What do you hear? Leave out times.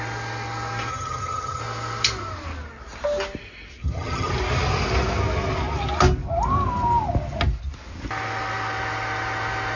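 xTool diode laser cutter running, a steady hum of its module fan and stepper motors.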